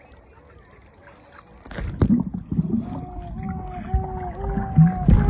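Muffled underwater sound as a phone is dunked in seawater while snorkelling: water rumbling and knocking against the microphone starting about two seconds in, then a steady, slightly wavering hum for about two and a half seconds.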